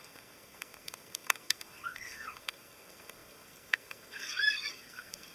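A toddler's high-pitched squeal about two seconds in, then a louder, wavering squeal near the end, over scattered sharp ticks of raindrops.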